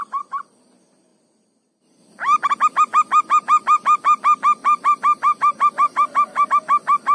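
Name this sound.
zebra dove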